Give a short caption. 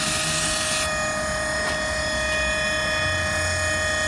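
Battery-powered pressure washer spraying water through an air-conditioner evaporator coil.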